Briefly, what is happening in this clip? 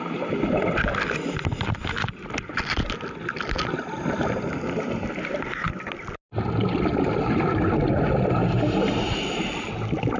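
Underwater sound picked up by a diver's camera: gurgling scuba bubbles over a constant crackle of small clicks.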